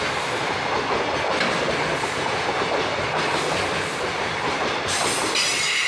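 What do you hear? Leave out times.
A long freight train of container flatcars rolls past at close range.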